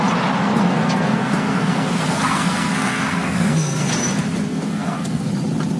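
Cars approaching and pulling up, engines running steadily.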